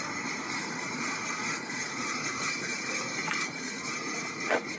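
Steady hiss with a faint hum on a small fishing boat, broken by three sharp knocks on board; the loudest comes near the end.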